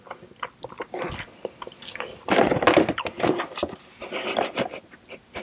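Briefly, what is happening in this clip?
Close-miked chewing of mini mango mochi ice cream.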